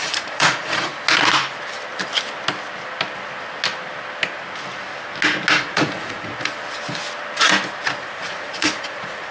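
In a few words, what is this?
laptop case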